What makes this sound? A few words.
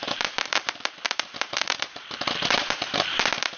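Roman candle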